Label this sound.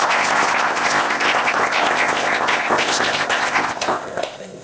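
applause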